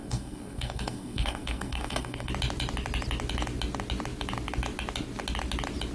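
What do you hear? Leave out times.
Gateron Pro Glory Red linear mechanical keyboard switches (pre-lubed, nylon housings) under white PBT keycaps, pressed over and over by a finger, giving a rapid, continuous run of quiet key clacks.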